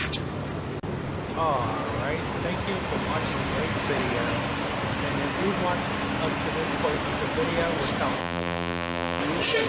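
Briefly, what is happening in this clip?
New Flyer DE60LFR diesel-electric hybrid articulated city bus running steadily at a stop.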